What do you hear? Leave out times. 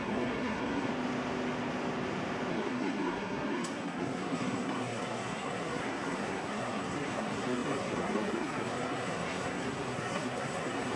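A 2004 Hurco VM1 CNC vertical machining center running under power, with coolant pouring from the nozzles around the spindle, giving a loud, steady wash of machine and liquid noise.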